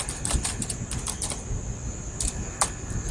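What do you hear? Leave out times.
Typing on a computer keyboard: irregular runs of key clicks with short pauses, over a steady high-pitched hiss.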